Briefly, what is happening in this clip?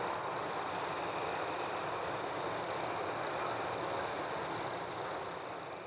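Night-time chorus of frogs and insects.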